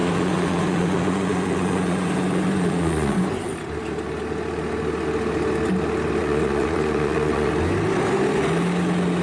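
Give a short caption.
2015 Bobcat S550 skid steer loader's diesel engine running steadily as the machine is driven and its loader arms raise and lower the bucket.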